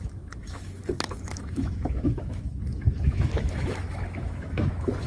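Low steady rumble of wind on the microphone and water around a small open boat, with scattered light clicks and taps as a fishing hook is worked out of a grouper's mouth.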